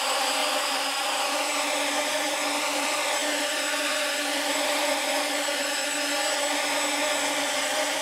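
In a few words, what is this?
drone motors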